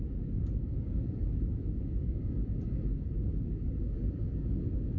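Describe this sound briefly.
Steady low rumble that goes on without a break, with a faint steady hum higher up, like the running noise of a moving vehicle.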